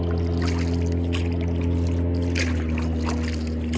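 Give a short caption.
Small boat's outboard motor running steadily as the boat moves along.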